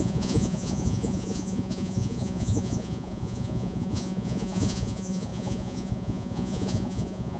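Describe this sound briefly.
Van Hool NewA360 city bus heard from inside the cabin while driving: steady engine and road rumble with rattles.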